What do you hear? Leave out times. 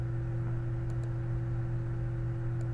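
Steady low electrical hum with a few faint computer-mouse clicks.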